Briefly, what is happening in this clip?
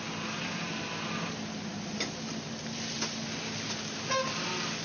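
Fishing boat's engine running steadily, a low hum under a wash of noise.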